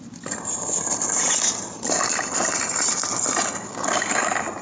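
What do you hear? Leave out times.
Electric drive motors of a six-wheeled rover robot whining in spells as it is driven against a stack of firewood logs, with the wheels scraping and crunching on the bark and ground.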